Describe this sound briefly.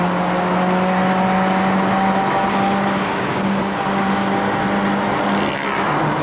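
Honda City's 1.5-litre i-VTEC four-cylinder engine pulling under load, heard from inside the cabin over road noise.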